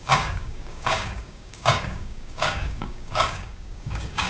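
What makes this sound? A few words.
kitchen knife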